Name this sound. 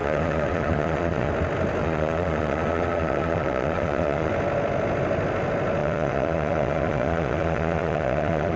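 tractor thresher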